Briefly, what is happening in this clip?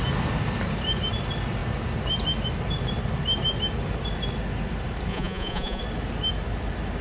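Birds chirping in short, quickly repeated double notes over the low rumble of diesel locomotives moving slowly.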